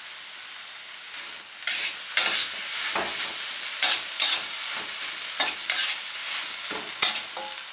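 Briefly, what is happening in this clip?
Bamboo shoots, egg and sweet basil sizzling in a hot wok.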